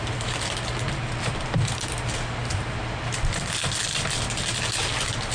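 Scattered light clicks and rustles of trading cards and pack wrappers being handled, the sharpest click about one and a half seconds in, over a steady low hum.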